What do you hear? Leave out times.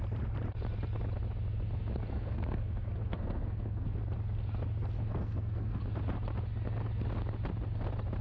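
Harley-Davidson touring motorcycle's V-twin engine running at a steady cruise, with wind buffeting the microphone.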